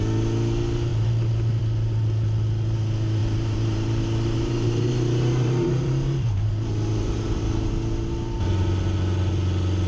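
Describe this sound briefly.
Honda CB750's inline-four engine running on the road, holding a steady pitch while cruising.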